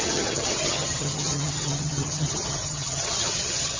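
Steady spray of water from a hose washing down the inside of a truck cab, the water hitting the metal panels and glass.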